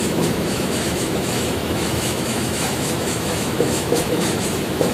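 Marker writing on a whiteboard: a faint run of short, irregular strokes as letters are written out.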